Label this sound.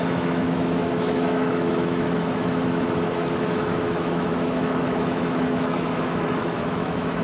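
vehicle engine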